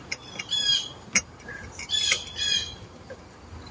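A bird giving about three short, harsh squawking calls, with a single sharp click about a third of the way through.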